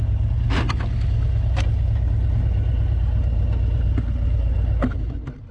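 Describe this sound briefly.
Harley-Davidson V-twin motorcycle engine running with a loud, deep rumble and a few sharp clicks.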